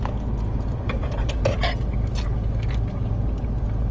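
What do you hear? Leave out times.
Steady low rumble of a car heard from inside the cabin, with scattered light clicks and rattles of small objects being handled.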